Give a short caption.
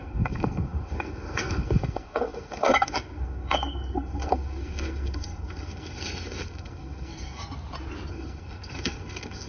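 Metal hand trowel clinking and scraping against a clear tub while scooping and spreading chunky landscape bark chips, with quick clicks and knocks.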